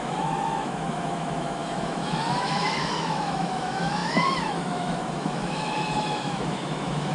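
Brushless motors and propellers of an Eachine LAL3 3-inch FPV quadcopter in flight: a steady whine that rises and falls in pitch with the throttle, peaking about two and a half seconds in and again about four seconds in.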